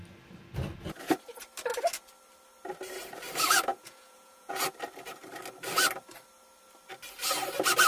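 A screw being turned by hand with a screwdriver through a plastic hinge into a 3D-printed screw anchor set in XPS foam board. It goes in a series of short grating, squeaky bursts, one per twist, which grow longer and louder near the end.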